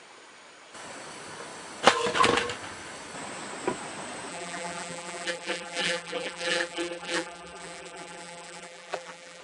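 Hollow green bamboo tubes knocking and clattering against each other and a wooden sawhorse as they are set down and handled. The loudest clatter comes about two seconds in, a run of lighter, slightly ringing knocks follows a few seconds later, and a few faint clicks come near the end.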